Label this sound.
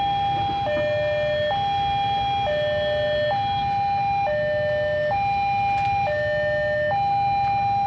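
crossing alarm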